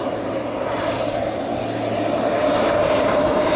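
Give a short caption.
Britten-Norman Islander twin-propeller aircraft flying low on final approach.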